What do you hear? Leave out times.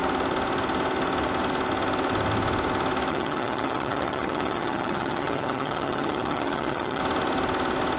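Super 8 film projector running steadily: a constant motor hum with several fixed tones over the film transport's mechanical whirr.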